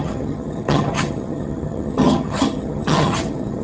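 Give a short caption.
A Wing Chun training ring knocking and clacking against the wooden trunk of a wooden dummy, about eight irregular knocks, over a faint steady hum.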